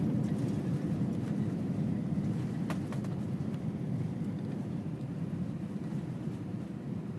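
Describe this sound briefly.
Cabin noise of an Airbus A320-200 rolling out after landing.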